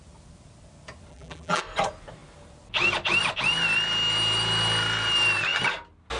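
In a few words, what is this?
drill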